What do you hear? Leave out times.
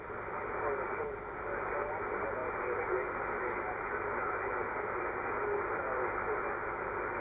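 Icom IC-7200 transceiver's speaker receiving 20-metre SSB: a steady band of hiss held inside a narrow voice passband, with a weak, garbled voice from a distant station buried in the noise and interference.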